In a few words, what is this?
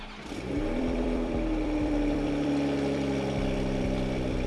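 car engine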